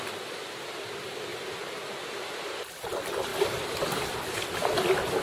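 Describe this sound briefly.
Sea water washing and sloshing around sea kayaks in choppy water, with scattered splashes from paddle strokes.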